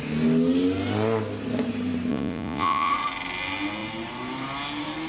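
Car engine revving as a car accelerates away, its pitch rising and falling. About two and a half seconds in comes a sudden louder burst with a brief high squeal.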